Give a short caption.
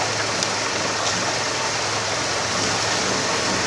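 Canal water rushing and splashing past a moving boat, a steady hiss of wash.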